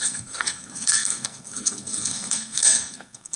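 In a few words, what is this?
paper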